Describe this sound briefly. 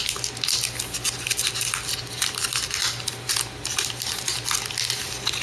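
Foil wrapper of a trading-card pack crinkling and tearing as it is pulled open by hand.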